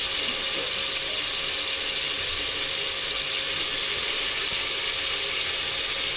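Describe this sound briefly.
A steady hiss from the pot heating on the gas stove.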